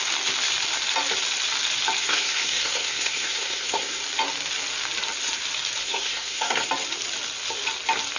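Chopped onion, green chillies and curry leaves sizzling in hot oil in a pan, stirred with a wooden spatula that scrapes and knocks against the pan now and then. The frying is a steady hiss throughout.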